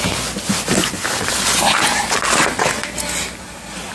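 Camera handling noise: irregular rustles and soft knocks as the handheld camera is moved about, dying down after about three and a half seconds.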